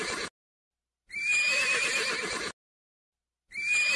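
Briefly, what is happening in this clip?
Horse whinnying.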